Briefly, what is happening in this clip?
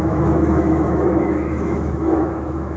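Twin-engine turboprop airliner climbing out overhead: a steady propeller drone with low humming tones.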